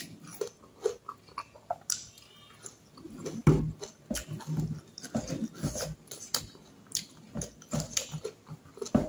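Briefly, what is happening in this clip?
Close-up mouth sounds of a person eating rice and fish curry by hand: irregular wet chewing, lip smacks and small clicks.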